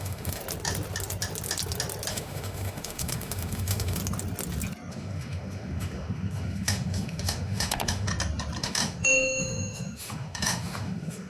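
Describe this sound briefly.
Small dog eating fried rice off a plate.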